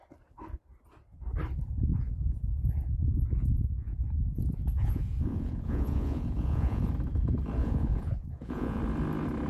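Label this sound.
dog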